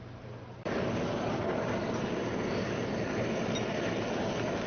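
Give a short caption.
Cubes of tuna sizzling on a hot griddle.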